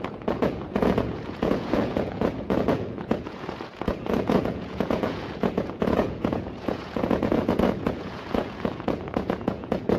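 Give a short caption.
Fireworks and firecrackers going off without letup.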